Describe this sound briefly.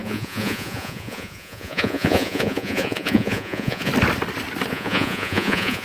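Plastic bags and tissue paper rustling and crinkling as hands dig through trash, in an uneven run of crackles with no steady rhythm.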